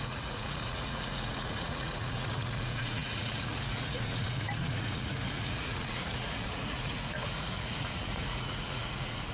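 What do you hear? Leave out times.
Chicken frying in oil in a cast-iron skillet over campfire coals: a faint, steady sizzle, with a wooden spoon stirring the diced chicken and a few sharp clicks.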